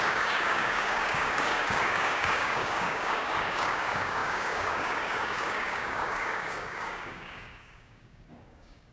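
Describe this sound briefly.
Audience applauding.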